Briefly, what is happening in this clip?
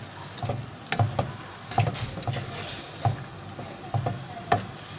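Wooden spoon stirring beef and chopped tomatoes frying in a metal pot.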